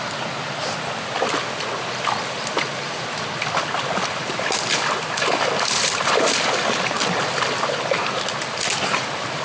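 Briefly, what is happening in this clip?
A Weimaraner wading and splashing through shallow pond water among brush, with scattered sharp splashes and rustles.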